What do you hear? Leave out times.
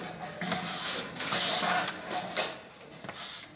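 Drywall finishing tools scraping and rubbing over a taped gypsum board joint, in irregular hissing strokes.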